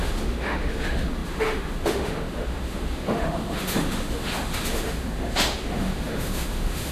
morgens im drogeriemarkt, einkaufswagen, kundengespäche, schritte, kinderschreien, das piepen der kasse
soundmap nrw - social ambiences
siebenmorgen, drogeriemarkt